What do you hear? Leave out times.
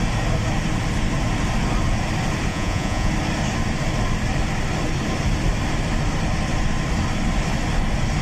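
Bus engine and road noise heard from inside the cabin while driving: a steady low rumble that stays even throughout.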